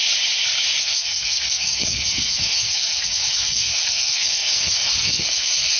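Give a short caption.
Insects trilling steadily in a dense, high-pitched chorus of very fast pulses, with faint soft ticks underneath.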